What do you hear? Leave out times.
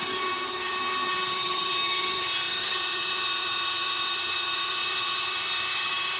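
Small high-speed electric milling spindle on an industrial robot arm, running with a steady high whine.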